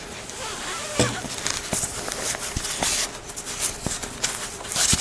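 Handling noise of a helmet cheek pad's fabric cover and foam rustling and rubbing as a helmet-communicator speaker is worked into it, with a few short clicks scattered through.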